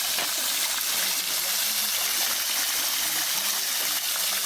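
Fountain water splashing and rushing steadily, an even hiss with no pauses.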